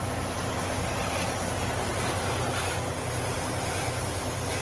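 Compressed air hissing steadily at a semi truck's inner dual tire valve as an air chuck on a glad-hands air hose is pressed onto it, the hiss starting sharply right at the start. A steady low hum runs underneath.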